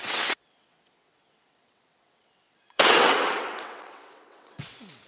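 A single gunshot about three seconds in, sudden and loud, echoing as it dies away over a second or more. A short, dull thump follows about two seconds later.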